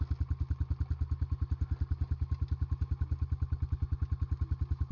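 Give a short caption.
KTM 250 dirt bike engine running at low speed on a rocky trail.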